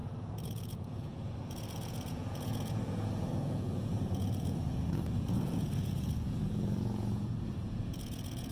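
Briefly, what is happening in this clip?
A long procession of touring and cruiser motorcycles passing along a highway, many engines running together in a steady low drone.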